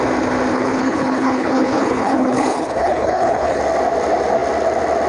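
Electric blender motor running steadily, blending grated cucumber with its water into juice. About halfway through, the hum shifts to a higher pitch.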